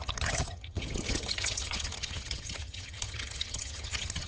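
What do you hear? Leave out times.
Clear slime packed with small round beads being squeezed, kneaded and stretched by hand: a dense stream of small clicks and squelches as the beads shift through the slime, with several brief breaks.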